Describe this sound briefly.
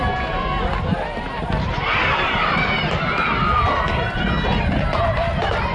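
Distant voices of softball players and spectators calling out and chatting across the field, with scattered sharp ticks and a steady low rumble underneath.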